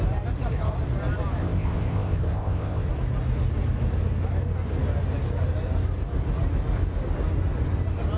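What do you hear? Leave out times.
Steady low drone of a passenger ferry's engines heard on deck, with passengers' voices chattering over it.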